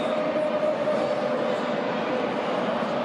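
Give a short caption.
Football stadium crowd chanting and singing, a continuous loud mass of many voices.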